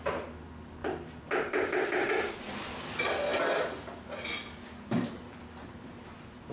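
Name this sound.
pan stirring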